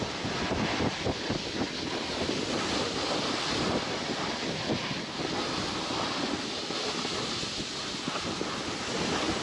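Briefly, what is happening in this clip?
Wind rushing over the microphone while a snowboard slides and scrapes through slushy spring snow, with a steady rush and many small scrapes.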